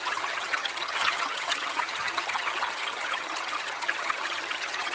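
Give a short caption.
Shallow river babbling and rushing over rocks as a metal cooking pot is dipped in to fill with water.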